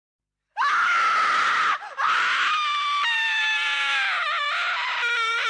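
Silence for just over a second, then a loud, high-pitched scream that slides downward. It breaks off briefly and goes on as a long wavering wail that sinks lower in pitch.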